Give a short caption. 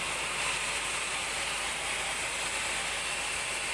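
A 36-inch band sawmill's blade cutting steadily lengthwise through a large mahogany log, a continuous high sawing noise over the running machine with no pauses.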